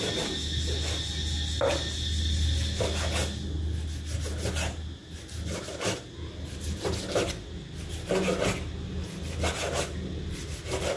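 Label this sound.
knife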